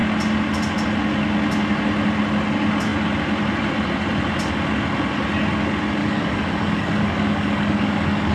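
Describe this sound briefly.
Farm tractor's diesel engine running steadily while it drives the hydraulic lift that tips its loaded soil trailer.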